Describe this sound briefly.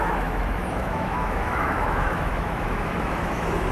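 Street traffic noise: a steady wash of passing cars.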